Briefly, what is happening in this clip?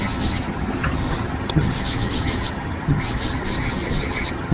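A pen stylus scratching across a writing tablet in quick, uneven strokes as handwriting is written, short scratchy rasps separated by brief pauses.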